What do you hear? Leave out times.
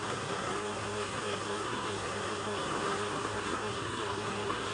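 Borewell drilling rig's engine and machinery running steadily.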